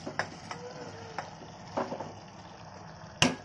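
Cut beans and potato pieces tipped from a steel bowl into a steel pressure cooker, with light clicks of a steel spoon scraping them out. Near the end, three sharp metallic knocks come in quick succession as the spoon strikes the steel vessels.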